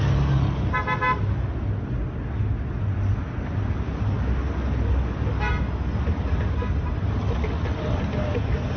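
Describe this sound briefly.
Street traffic.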